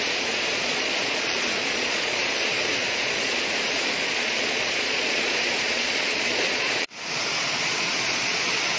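Steady rushing of water pouring over a stepped concrete weir, with a brief break about seven seconds in.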